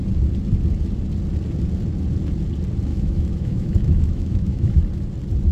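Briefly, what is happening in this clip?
Steady low road rumble of a car driving on a rain-soaked road, heard inside the cabin.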